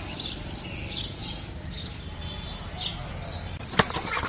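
Short, high, falling chirps coming in pairs about once a second over a steady low hum; about three and a half seconds in, a run of sharp clicks and knocks starts.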